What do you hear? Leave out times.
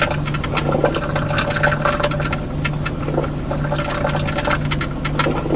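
Black & Decker single-serve drip coffee maker brewing: irregular gurgling and crackling as the water is heated and runs into the cup, over a steady low hum.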